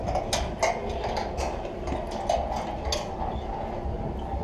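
Scattered sharp metal clicks and clinks of ropes-course safety harness hardware, its clips and overhead trolley, as the wearer moves across a plank bridge onto a metal platform, over a steady low rumble.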